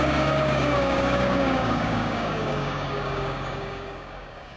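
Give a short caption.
Truck engines labouring up an incline under loads of sugarcane. One truck's engine fades as it pulls away.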